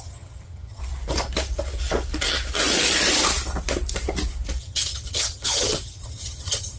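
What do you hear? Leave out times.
Paper being torn by hand in a series of separate rips.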